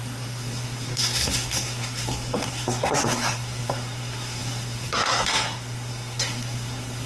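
Chef's knife cutting through a crusted lobster tail onto a wooden board, with metal tongs and blade clinking, in a few short crunchy bursts, the loudest about five seconds in. A steady low hum runs underneath.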